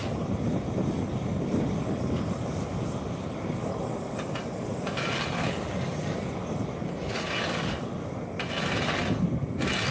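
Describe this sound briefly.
Heavy machinery working on an asphalt speed bump, running with a steady low rumble.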